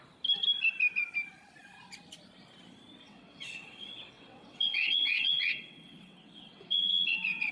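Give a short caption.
Sooty-headed bulbul (kutilang) singing.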